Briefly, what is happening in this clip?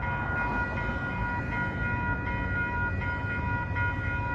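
Level crossing warning bells ringing in a fast, even rhythm.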